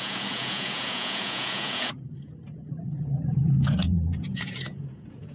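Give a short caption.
Kitchen cooking sounds in short edited cuts.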